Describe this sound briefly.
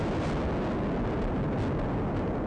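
Explosive demolition charges going off to bring down a bridge.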